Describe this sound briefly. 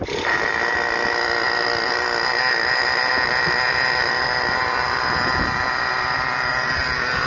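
A Traxxas TRX 3.3 nitro engine starting.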